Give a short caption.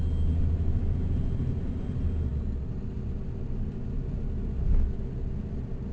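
Caterpillar C13 diesel engine of a NABI 416.15 transit bus, heard from the rear of the cabin.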